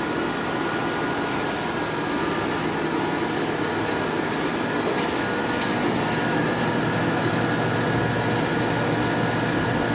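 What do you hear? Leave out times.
Tank-mounted air compressor with its air dryer running, a steady machine hum with several constant tones.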